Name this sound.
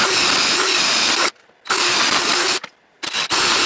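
cordless drill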